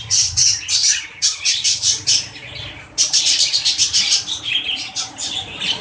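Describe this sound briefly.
Budgerigars chattering with rapid high chirps and warbles that come and go in spells.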